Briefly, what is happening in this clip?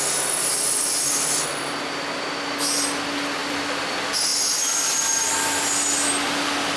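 Passenger train cars rolling slowly past with a steady rumble of steel wheels on rail.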